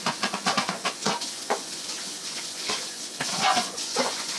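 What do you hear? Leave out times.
Kitchen tap running into the sink during hand dish-washing, with irregular clinks and knocks of pans, lids and dishes being handled.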